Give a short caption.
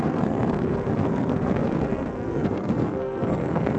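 Buzzing whine of a Parrot Disco fixed-wing drone's electric motor and propeller in flight, its pitch wavering up and down, mixed with rushing wind noise.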